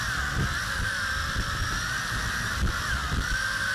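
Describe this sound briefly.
WLToys V262 quadcopter's electric motors and propellers whining in flight, heard from its on-board camera. The pitch wavers up and down as the throttle changes, over a low rumble.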